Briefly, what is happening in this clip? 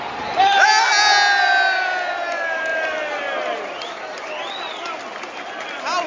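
Football stadium crowd.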